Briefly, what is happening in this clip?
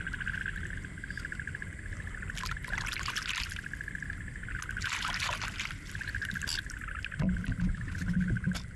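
Night chorus of calling frogs: a steady high trilling.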